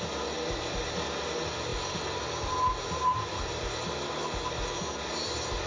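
Drill press spinning a home-made wooden pulley while a hand-held steel chisel scrapes a belt groove into its rim: a steady rasping scrape of wood being turned over the running motor, briefly louder about two and a half seconds in.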